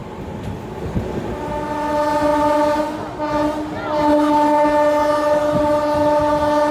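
Train horn sounding two long blasts, the first starting about a couple of seconds in and breaking off briefly, the second from about four seconds in to the end, over the running noise of the moving train.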